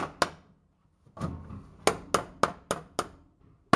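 Becker BK3 knife's thick 1095 Cro-Van steel blade used as a hammer, striking a wooden bench rail in quick runs of sharp knocks, about four a second, with a short pause between runs, to drive a pried-up rail back into place.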